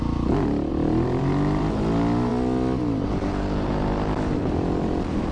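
Husqvarna 701 Supermoto's big single-cylinder engine running under way, rising in pitch as it accelerates from about half a second in, then falling away a little past the middle and settling at a steadier, lower note.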